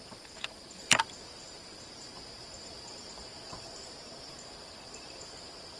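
Steady high-pitched chorus of night insects, with a few sharp clicks in the first second and a louder double click about a second in.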